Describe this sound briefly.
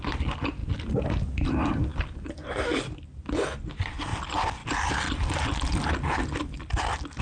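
Close-miked eating of cup ramen: noodles slurped and chewed, with many short wet mouth sounds and stretches of hissing slurp.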